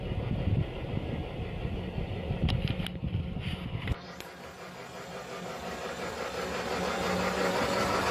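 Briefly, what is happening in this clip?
Lionel Polar Express G-scale toy train running on its plastic track.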